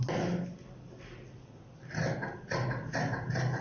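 Tailor's shears cutting through heavy wool fabric on a cutting table: a sharp click about a third of a second in, then a run of short crunching snips, a few a second, in the second half.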